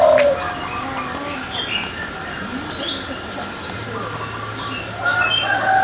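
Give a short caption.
Caged doves cooing.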